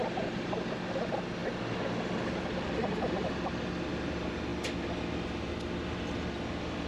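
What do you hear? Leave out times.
Heavy rotator tow truck's diesel engine running steadily while its boom holds a load, with a few faint sharp ticks.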